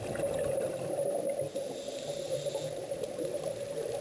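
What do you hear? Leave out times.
Scuba regulator breathing heard underwater.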